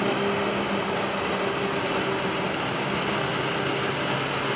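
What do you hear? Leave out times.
Claas Jaguar self-propelled forage harvester and silage trucks working side by side in standing corn: a continuous machine drone with a steady low hum.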